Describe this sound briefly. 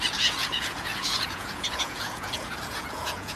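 A flock of gulls calling over the water.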